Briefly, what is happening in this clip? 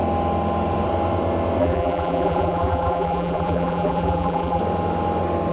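Small fishing boat's inboard engine running steadily at cruising speed: a low drone with a steady higher whine over it.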